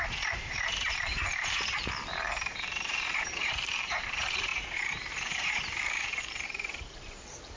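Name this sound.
frog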